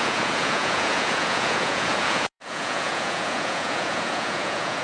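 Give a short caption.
Water from the full Kandalama reservoir spilling over its concrete spillway, a loud, steady rush of falling and churning water.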